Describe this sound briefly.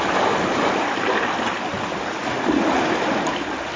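Sea water sloshing and splashing around a small rowboat.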